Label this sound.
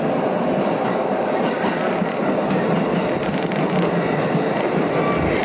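train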